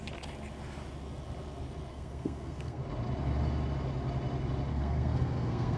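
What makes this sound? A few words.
truck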